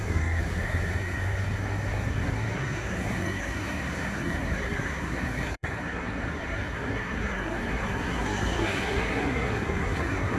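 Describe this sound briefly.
CAF Urbos 100 tram running on its rails: a steady rolling rumble with faint high whines.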